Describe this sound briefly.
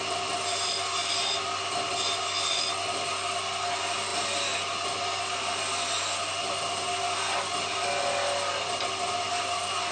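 Lathe tool cutting a spinning wooden blank: a continuous scraping, shaving hiss over the steady hum of the running lathe.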